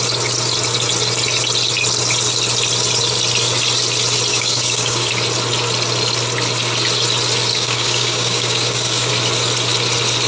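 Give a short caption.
Yogurt-marinated chicken pieces frying in hot oil in a nonstick pan.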